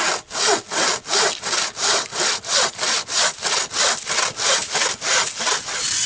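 Bow saw cutting through a log with quick, even strokes, about three a second, the blade rasping on both push and pull. Near the end the strokes run together into a steadier rasp.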